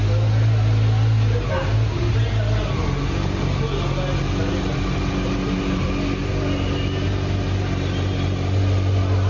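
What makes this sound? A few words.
motorcycle engine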